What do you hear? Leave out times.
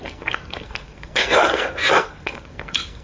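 Close-up eating sounds of snail curry with rice and lettuce: crisp lettuce bitten and chewed, with many short crunches, smacks and clicks of chewing.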